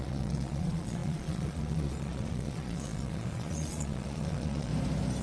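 Diesel engine of a logging machine running steadily, heard from inside its cab as an even, low hum.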